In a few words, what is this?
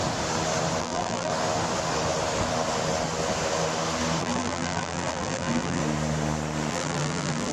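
airplane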